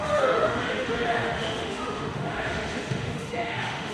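Voices shouting across a reverberant gym, with scattered low thuds.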